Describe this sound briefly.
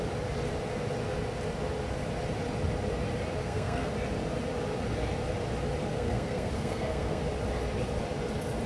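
Busy airport terminal background: a steady mechanical hum with distant voices murmuring underneath.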